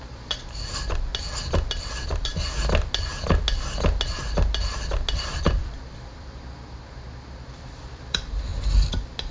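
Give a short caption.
A knife blade being stroked back and forth on a whetstone.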